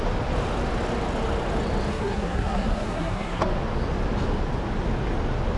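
City street traffic noise with a steady low rumble, picked up by a camera riding a bicycle along a bike lane. A brief click about three and a half seconds in.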